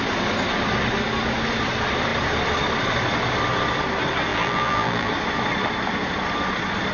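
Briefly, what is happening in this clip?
Engine of a large police truck running steadily as it drives.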